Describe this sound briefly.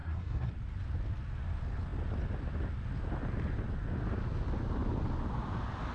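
Steady wind noise buffeting the microphone of a camera on a moving road bike, over a low road rumble. Cars pass in the oncoming lane several times, each swelling and fading.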